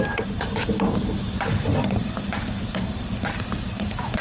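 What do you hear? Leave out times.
Whisk and spoon stirring and clinking in an enamel pot.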